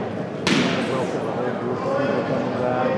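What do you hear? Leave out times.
Indistinct chatter of several people talking at once.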